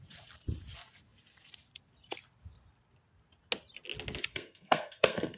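Footsteps crunching on dry grass while a phone is handled, then a run of clicks and knocks about three and a half seconds in.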